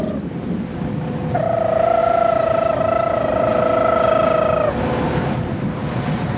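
Ship running through the sea, a steady low rush of engine, wind and water, over which two long high tones with a slight wobble are each held for a few seconds.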